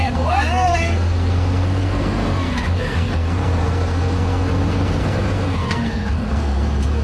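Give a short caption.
Truck engine running loud inside the cab as it pulls away and is shifted through the gears, its low drone stepping up and down with each change.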